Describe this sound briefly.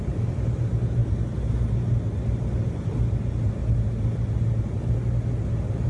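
Beechcraft Musketeer's four-cylinder piston engine and propeller droning steadily on the landing approach, heard inside the cabin.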